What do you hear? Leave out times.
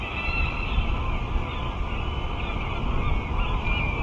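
Osprey calling: scattered high whistled chirps.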